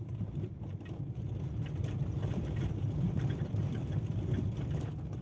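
A car driving slowly over a rough dirt track, heard from inside the cabin: a steady low engine and road drone that grows a little louder about one and a half seconds in.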